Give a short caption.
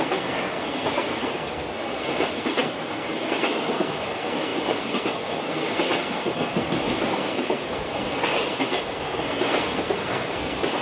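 Container wagons of a JR Freight train, hauled by an EF210 electric locomotive, passing through a station at speed: a continuous loud rumble of wheels on rail with a steady, repeating run of clacks as the wagon wheels cross rail joints.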